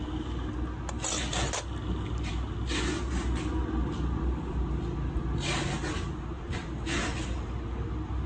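Small steel nail nippers working at the edge of a toenail: two sharp clicks about one and a half seconds in, then three softer snips spread over the rest, with a steady low hum in the background.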